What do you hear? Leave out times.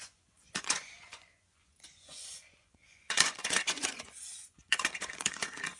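Clattering and clinking of toy pots, utensils and plastic play food being handled, in several separate bursts with quiet gaps between them.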